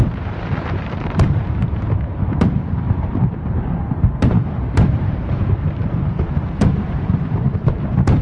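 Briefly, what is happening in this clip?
Fireworks going off.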